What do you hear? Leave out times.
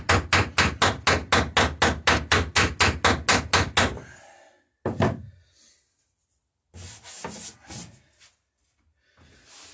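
A hammer peening a rivet through the lapped planks of a wooden dory.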